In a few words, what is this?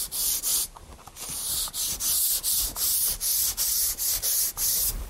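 sanding block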